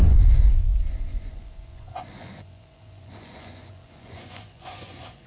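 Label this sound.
dough rolling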